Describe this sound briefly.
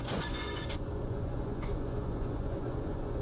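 Steady, loud drone of the AC-130U's four turboprop engines heard inside the cabin.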